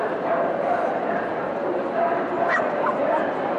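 Dogs barking and yipping over the steady hubbub of a crowd's voices in a large hall, with a short rising yelp about two and a half seconds in.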